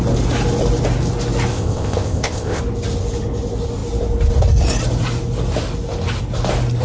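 Light clinks and taps of a stainless-steel thali and the bowls on it as it is carried, with one dull thump about four and a half seconds in, over a faint steady hum.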